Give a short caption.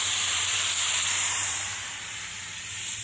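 Hopper batter sizzling with a steady hiss in a hot hopper pan on the gas hob.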